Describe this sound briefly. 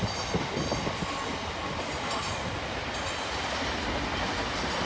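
Freightliner Class 66 diesel locomotive hauling a container freight train.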